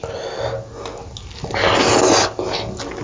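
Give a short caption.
Close-up chewing and wet mouth sounds of a person eating rice and chicken Afghani curry by hand, with many short smacks and clicks.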